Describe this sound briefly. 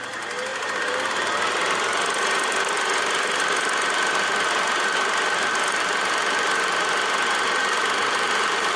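Steady mechanical running noise with a hiss and a constant high whine.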